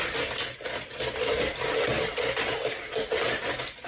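Die-cast toy cars being stirred by hand in a plastic bowl: a continuous jumbled clatter and scraping of the small metal cars against each other and the bowl.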